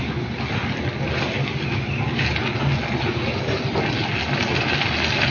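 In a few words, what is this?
frying food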